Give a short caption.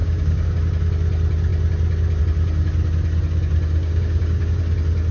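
1968 Cadillac DeVille's V8 idling through a dual glass-pack exhaust, heard from inside the cabin.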